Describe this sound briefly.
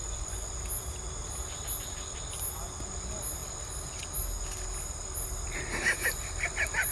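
Night insects calling, chiefly crickets: a steady high-pitched drone with a higher chirp pulsing at a regular rhythm.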